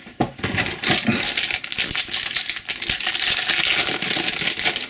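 Foil wrapper of a Match Attax trading-card pack crinkling and crackling as it is opened by hand, a dense rustle with many sharp clicks.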